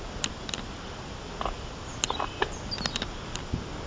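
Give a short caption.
Mountain bike rolling along a dirt single-track trail: scattered, irregular clicks and light rattles from the bike and tyres over a low rolling rumble.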